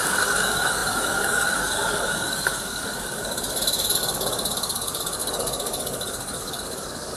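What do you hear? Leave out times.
Roundhouse 'Dylan' garden-railway live steam locomotive running light along the track, a continuous running noise with steady high tones.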